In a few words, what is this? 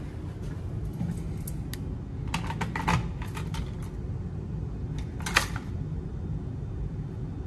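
fire alarm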